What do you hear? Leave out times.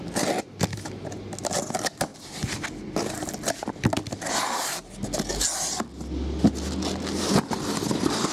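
Cardboard case being opened and the hobby boxes inside slid out and set down.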